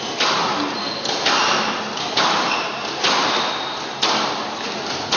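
Squash ball struck back and forth in a rally, about six sharp hits roughly a second apart, each ringing on in the glass-walled court.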